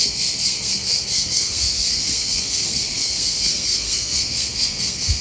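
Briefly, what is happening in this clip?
Cicadas singing in chorus.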